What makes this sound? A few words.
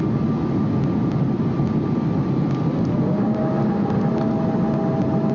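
vehicle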